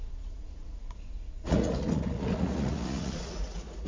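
Low steady hum of an old two-speed traction elevator, then, about two seconds in, a sudden loud start of rumbling and clatter as the machine engages and the car begins to travel. A sharp knock comes near the end.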